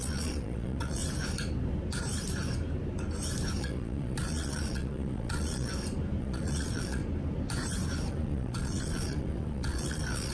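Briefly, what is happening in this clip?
A 4-inch Henckels paring knife's steel edge stroked along a 300-grit sharpening stone on a KME guided sharpening system.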